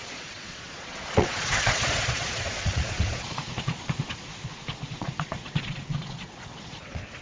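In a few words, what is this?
frying food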